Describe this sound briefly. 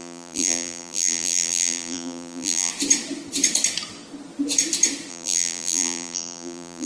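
Computer mouse clicking in quick bursts of two to five clicks, about a dozen bursts, sharp and close to the microphone.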